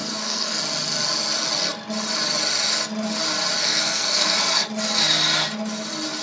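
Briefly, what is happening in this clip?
Wood lathe running with a steady motor hum while a hand-held turning tool cuts the spinning wooden blank: a continuous scraping hiss of wood being cut, broken by many brief gaps where the tool lifts off.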